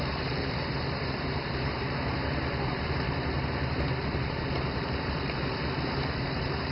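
Fishing boat's engine running steadily, a low drone under an even rushing noise.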